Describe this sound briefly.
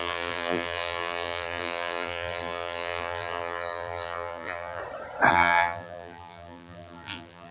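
Outdoor forest ambience: a steady hiss with faint bird chirps and a few small sharp clicks.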